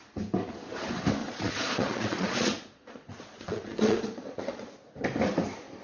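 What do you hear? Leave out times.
Cardboard packaging being handled: foam packing inserts and an inner cardboard carton scraping and rubbing against the walls of a cardboard box as they are lifted out, with several light knocks.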